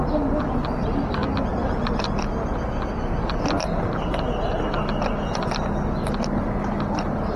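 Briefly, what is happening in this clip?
Handling noise from a body-worn camera as its wearer walks across stone paving: scattered, irregular clicks and scuffs over a steady low background hum.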